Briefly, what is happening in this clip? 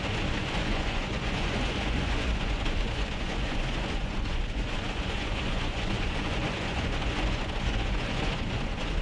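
Heavy rain mixed with small hail pelting a moving car's roof and windshield, heard from inside the car as a dense, steady patter over the low rumble of the car driving on the wet road.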